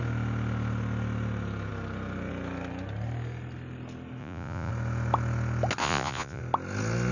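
Car engine running, its pitch rising and falling as it revs. About six seconds in, and again near the end, come clusters of sharp cracks and crunches as the tyre rolls over hollow plastic toy balls.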